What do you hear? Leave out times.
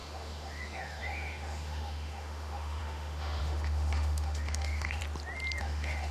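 Small birds chirping over a low steady rumble of outdoor ambience.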